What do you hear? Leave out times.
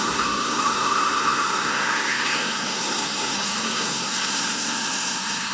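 Refrigerant vacuum pump running steadily with a hum of several even tones, pulling a vacuum on a car's A/C system through the gauge manifold.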